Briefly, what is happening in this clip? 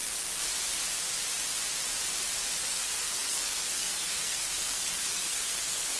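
Steady hiss of a recording's noise floor, with a faint low hum and a few small clicks late on.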